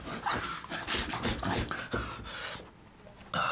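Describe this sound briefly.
A man imitating a small animal with his voice and hand at his mouth: squeaky cries, breathy huffs and mouth clicks.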